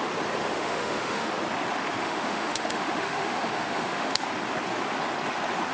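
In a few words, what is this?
stream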